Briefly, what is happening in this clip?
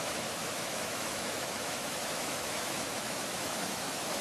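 Øvstebrufossen waterfall and the river below it rushing, a steady dense noise of falling and churning water.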